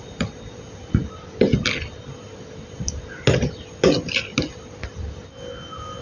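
A metal spoon clinks and taps against a bowl while stirring a thick chutney. The short, sharp clicks are scattered, with the loudest about three and a half and four seconds in.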